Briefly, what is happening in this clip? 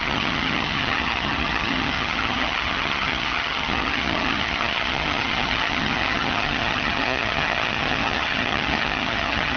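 Water from the small jets of a round stone park fountain splashing steadily into its basin.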